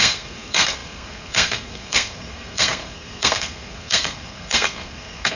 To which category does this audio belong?
Sound effects > Human sounds and actions